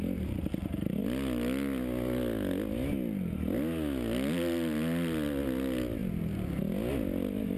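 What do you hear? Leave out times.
250 motocross bike engine, heard from a helmet camera, revving up and dropping off again and again as the rider opens and closes the throttle around the track.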